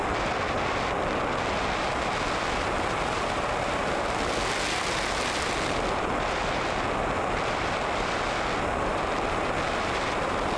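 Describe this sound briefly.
Easy Star 2 RC motor glider's electric motor and pusher propeller running at a steady pitched whine, heard from the plane's onboard camera.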